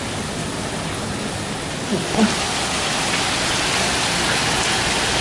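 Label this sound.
rain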